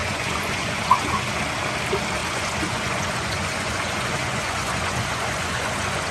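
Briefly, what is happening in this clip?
Water running steadily through a miniature hydroelectric dam.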